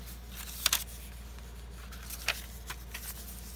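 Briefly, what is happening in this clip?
Paper pages of a handmade journal being turned and handled: a few brief rustles and crinkles.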